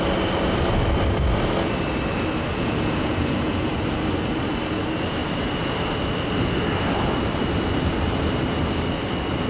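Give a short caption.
Honda SH150i scooter's single-cylinder engine running at cruising speed, with wind and road noise over the microphone and a steady high whine above the engine note.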